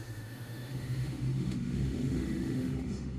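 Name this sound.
toy motor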